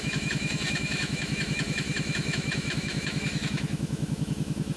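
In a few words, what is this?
ATV starter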